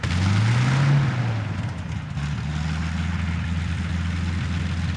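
A WWII fighter's Rolls-Royce V12 piston engine just after start-up. Its pitch swings up and down for the first two seconds or so as it catches, then it settles into a steady idle.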